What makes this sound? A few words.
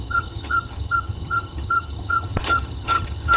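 animal call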